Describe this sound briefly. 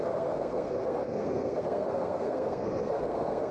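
Steady rush of airflow over a Raptor 1600 FPV model plane's onboard camera in flight, mixed with its electric motor and propeller running at cruise power, with a faint steady whine underneath.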